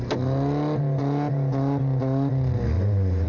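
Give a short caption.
Volkswagen Golf Mk2 engine revved hard again and again, the pitch climbing and dropping.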